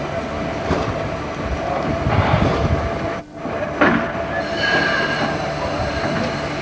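Steam locomotive standing with steam hissing steadily, and voices mixed in.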